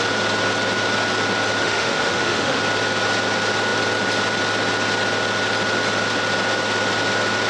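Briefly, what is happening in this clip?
Bandit Beast 2680T horizontal track grinder running, its 540 hp CAT C15 diesel engine at a loud, steady drone with a steady high whine over it.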